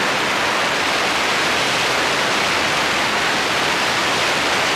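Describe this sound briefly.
Loud, steady rush of airflow over the microphone of a camera mounted on a biplane's wing in flight: a continuous even hiss with no distinct engine note.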